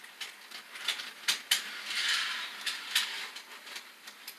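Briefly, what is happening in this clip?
Model train running on layout track out of sight.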